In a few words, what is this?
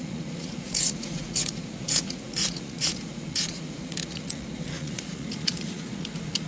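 ratchet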